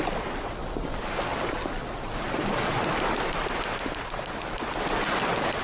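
Waves washing on a shore, a steady rush that swells and falls every couple of seconds. From about two and a half seconds in, faint regular high ticks come about three a second.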